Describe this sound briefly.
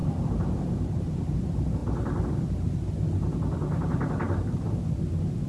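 Steady low background rumble, room tone, with a few faint brief scuffs scattered through it.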